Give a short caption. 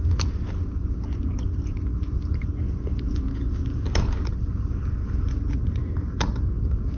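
Steel spiral lock wrist pin retainer being wound into the groove of a piston's pin bore with a small screwdriver: scattered light metal clicks and scrapes.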